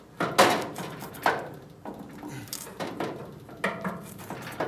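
Steel torsion bar and spring plate knocking and clunking in the torsion housing of a VW Karmann Ghia rear suspension as it is worked loose by hand, a series of irregular metal knocks.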